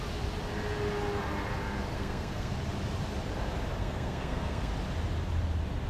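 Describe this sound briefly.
Steady city street noise heard from a moving bicycle: traffic sounds under a low wind rumble on the microphone.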